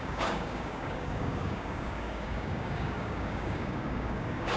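Airbus A319 jet engines at climb thrust just after takeoff, heard from the ground as a steady low rumble that grows slightly louder. Two brief sharp sounds stand out, about half a second in and near the end.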